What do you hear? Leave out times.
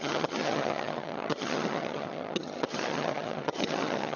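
Piromax Ballistic 64-shot, 20 mm consumer firework battery (cake) firing in quick succession.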